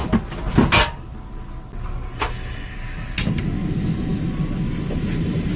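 SOTO gas-canister camp stove being lit under a stainless kettle: metal clinks and knocks as the kettle is set on the pot supports, a steady hiss of gas once the valve is opened, a sharp igniter click, then the burner flame running steadily. A brief rustle near the end.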